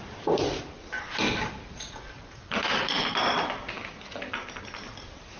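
Metal hand tools knocking and clinking against the bike and the hard floor: a few separate sharp knocks, then a cluster of clinks about three seconds in, some with a short metallic ring.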